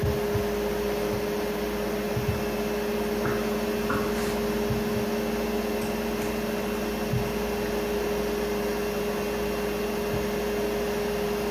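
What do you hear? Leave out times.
Creality Ender 3 V3 KE 3D printer running with a steady hum from its fans and motors.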